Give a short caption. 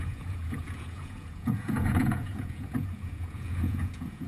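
Water rushing along the hull of a Beneteau sailing yacht under way, with wind on the microphone.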